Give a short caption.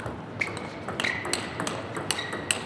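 Table tennis rally.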